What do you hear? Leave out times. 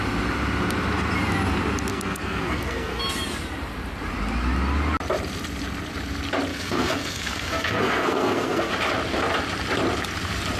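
Diesel engine of heavy earthmoving equipment running under load.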